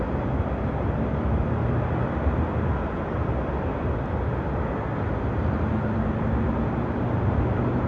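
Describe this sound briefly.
Distant city traffic: a steady low rumble and hiss.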